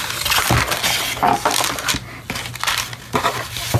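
Paper rustling and crinkling as kraft paper bags and a sheet of patterned paper are handled and lifted out of a cardboard box, with several short, sharper crackles.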